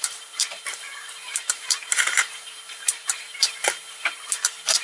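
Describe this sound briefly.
Small flush cutters snipping the wire leads of LEDs, a string of sharp clicks at irregular spacing, with light clicks of the trimmed LEDs being dropped into a plastic dish.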